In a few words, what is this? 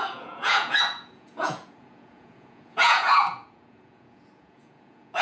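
dog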